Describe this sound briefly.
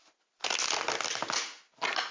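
A deck of tarot cards being shuffled by hand: three bursts of rapid card-on-card flicking.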